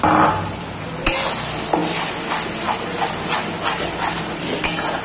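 Metal spatula stirring ginger-garlic-chilli paste into onions and tomatoes frying in oil in a metal kadai, with a steady sizzle. The spatula knocks sharply against the pan twice near the start, then scrapes in quick strokes, about three a second.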